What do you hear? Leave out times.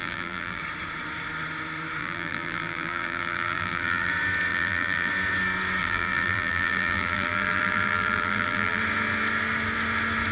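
Snowmobile engine running at steady trail speed.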